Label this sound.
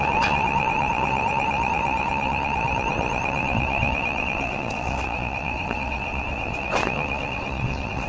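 level crossing alarm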